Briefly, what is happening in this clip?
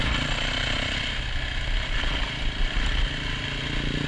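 Yamaha off-road motorcycle running along a dirt trail, its engine rising and falling with the throttle.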